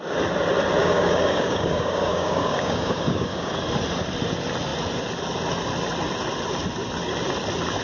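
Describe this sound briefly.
Water gushing from a large hose into a fiberglass pool as it fills, splashing steadily onto the water in the shell.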